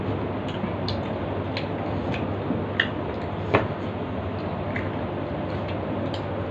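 Eating by hand from steel plates: scattered soft clicks and smacks of chewing and of fingers tearing roti and scooping curry off the metal, the sharpest about three and a half seconds in, over a steady background hiss.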